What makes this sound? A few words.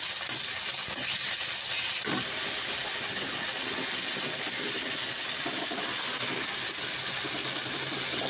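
frying food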